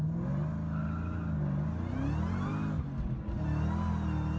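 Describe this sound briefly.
Whipple twin-screw supercharger on a 2003–2004 SVT Cobra's 4.6-litre V8, heard from inside the cabin under acceleration: a high whine over the engine, rising in pitch with the revs. It dips briefly a couple of times as the revs fall and climb again.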